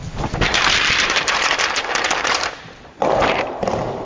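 Dense crackling made of many small, quick clicks, strongest in the first two seconds, then a shorter second burst a little after three seconds in.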